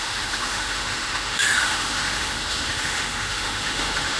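Chicken and tomatoes simmering and sizzling in an iron karahi while a steel ladle stirs and presses the tomatoes to mash them. One sharp knock of the ladle on the pan comes about one and a half seconds in.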